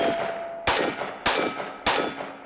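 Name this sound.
pistol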